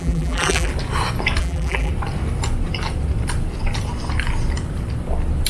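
A man chewing a mouthful of beef burrito close to the microphone: soft, wet mouth clicks at irregular intervals, the sharpest about half a second in.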